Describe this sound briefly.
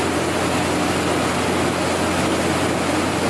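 Automatic industrial woodworking machine running, with a steady mechanical noise over a low hum as wood blanks are fed into its milling head.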